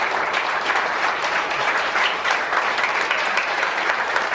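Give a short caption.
Audience applauding steadily and at length, with a few voices heard under the clapping.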